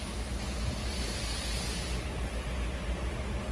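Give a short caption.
Steam-hauled train starting away, heard from inside a passenger carriage: a steady low rumble of the moving car.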